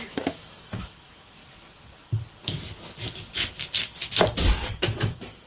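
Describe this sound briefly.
Kitchen knife cutting through a raw yam and knocking on a plastic chopping board: irregular sharp chops.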